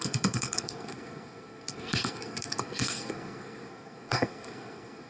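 Keystrokes on a computer keyboard while a username and password are typed in: a quick run of key presses in the first second and another flurry about two to three seconds in, then a single sharper click a little after four seconds.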